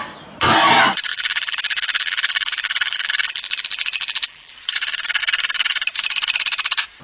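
Hand file rasping across the steel cutting edge of a lawn mower blade clamped in a vise, sharpening it along the existing bevel. Quick, even strokes come in three runs with two short breaks, after a louder first scrape, and stop shortly before the end.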